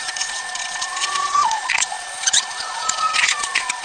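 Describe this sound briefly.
Hard plastic clicks and knocks as a shop vac's motor head is screwed together and its plastic housing handled, with a few faint squeaks of plastic rubbing on plastic.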